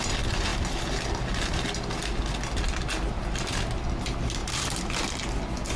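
A paper bag crinkling and rustling as black raisins are shaken out of it onto a plate, with the raisins pattering down. Two sharper crackles stand out, about three seconds in and near the five-second mark.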